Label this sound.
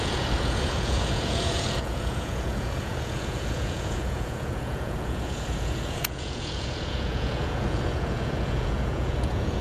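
engine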